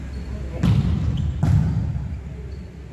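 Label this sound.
volleyball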